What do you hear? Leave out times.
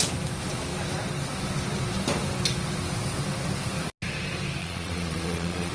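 A steady low rumble from the street grill stall, with a few light clicks of metal tongs against the grill grate.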